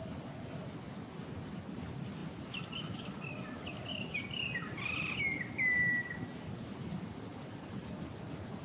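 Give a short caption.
A steady, high-pitched drone of insects.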